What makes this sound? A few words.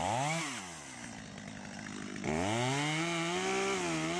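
chainsaw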